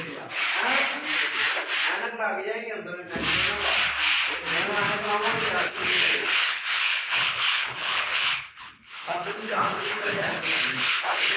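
Rough cement wall being scrubbed by hand: rhythmic scraping strokes, several a second, with a short pause about eight and a half seconds in.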